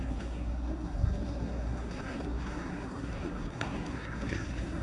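A litre of isopropyl alcohol being poured into a car's fuel tank filler, a faint steady pour.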